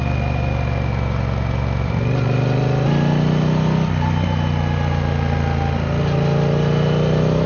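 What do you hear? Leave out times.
Triumph Speed Twin 900's parallel-twin engine under way, its note climbing and dropping in steps with throttle and gear changes, with wind rushing over the microphone.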